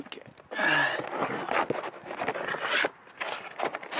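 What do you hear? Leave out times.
Stiff black roofing sheet being handled and pushed into place against the roof trim: irregular rustling, scraping and short knocks.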